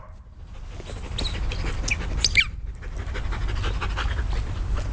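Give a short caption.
A dog panting.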